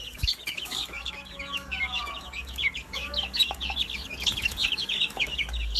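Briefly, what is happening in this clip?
A brood of young white H'Mông chicks peeping constantly in a dense chorus.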